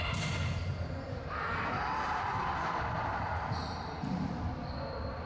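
Echoing gymnasium sounds during a volleyball game: repeated dull thuds of a ball and feet on the hardwood court, with short high sneaker squeaks about three and a half seconds in, all ringing in the large hall.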